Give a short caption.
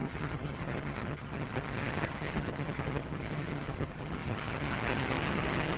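Wind buffeting the microphone of a camera on a moving motorcycle.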